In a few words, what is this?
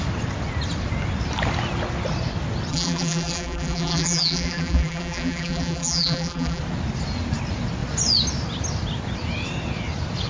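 bird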